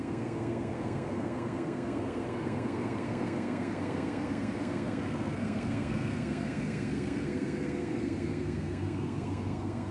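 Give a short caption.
Heavy diesel trucks hauling crane parts pass close by, their engines running under load with tyre noise.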